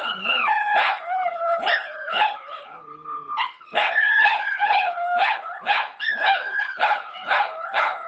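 A group of small dogs, chihuahuas and Alaskan Klee Kai, howling together: long wavering howls over a steady run of quick yips and barks, two or three a second, with a brief lull about two and a half seconds in.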